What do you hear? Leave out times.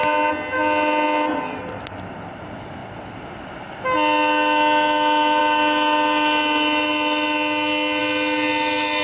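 Indian Railways locomotive horn blowing long multi-tone blasts as a train approaches at speed.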